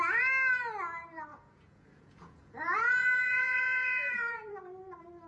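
Grey domestic cat yowling in protest as a hand reaches toward it: two long drawn-out calls. The first rises and falls in pitch, and after a pause of about a second the second is held steady and trails off.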